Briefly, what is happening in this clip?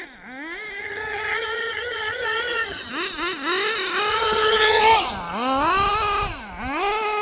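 A Hobao Hyper 7 1/8-scale RC buggy's small nitro engine runs at high revs. Its pitch climbs and drops again and again as the throttle is blipped through dusty sliding turns.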